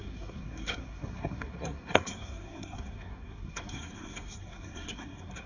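A single sharp crack about two seconds in, the impact of a cricket ball in net practice, with a few fainter knocks around it over steady outdoor background noise.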